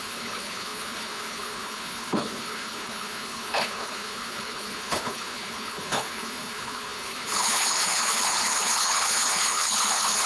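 Four light knocks of brewing gear, then about seven and a half seconds in a steady hissing rush starts abruptly and keeps going.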